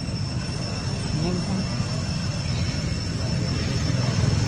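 Outdoor background of a steady low rumble, like a distant engine, with faint voices and a thin steady high tone above it.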